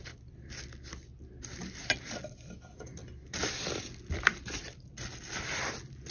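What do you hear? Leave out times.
Crunching and chewing of a baked edible clay ball close to the microphone: irregular crisp crunches and clicks.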